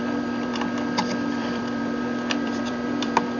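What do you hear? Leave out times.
A few faint small metallic clicks as a nut and washer are threaded by hand onto a BNC panel connector, over a steady electrical hum.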